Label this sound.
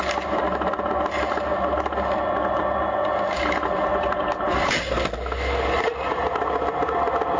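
tank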